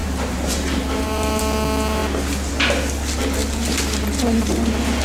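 A quiet pause in a hall: a steady low electrical hum, faint distant voices, and a short buzzing tone about one and a half seconds in.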